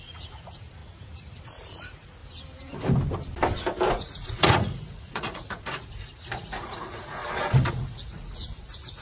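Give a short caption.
Small birds chirping and trilling.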